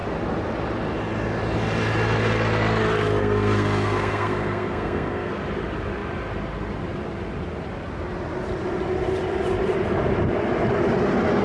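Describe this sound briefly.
A motor vehicle passing close by.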